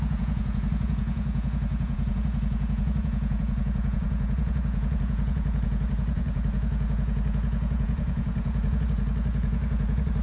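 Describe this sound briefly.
Honda CMX500 Rebel's 471 cc parallel-twin engine idling steadily.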